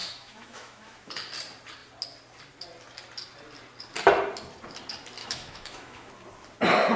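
Clay poker chips clicking together again and again as players handle their stacks. A sharper knock comes about three and a half seconds in, and a short rustling burst comes near the end.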